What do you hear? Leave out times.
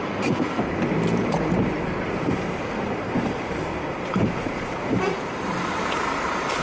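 A car moving slowly on a wet road, heard from inside the cabin.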